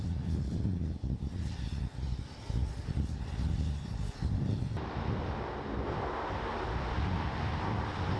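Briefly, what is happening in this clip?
Low engine rumble as a Humvee drives down a landing craft's deck.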